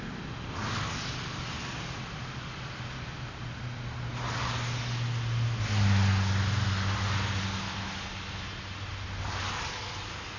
Karow, Buch, Berlin - Autobahn sonic violence
on top of Autobahn bridge, between Berlin Buch and Karow, sound of cars and vans on wet asphalt
(Sony PCM D50, DPA4060)